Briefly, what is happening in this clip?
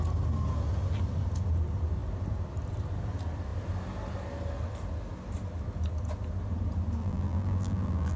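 Someone eating noodle soup: short clicks of chopsticks and a spoon against a glass bowl, and noodles being slurped. Under it runs a steady low rumble, the loudest sound.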